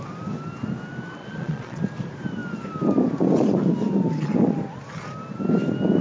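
An emergency-vehicle siren wailing, its pitch rising and falling slowly in a cycle of about three seconds. Over it, from about three seconds in, come two stretches of louder rough noise.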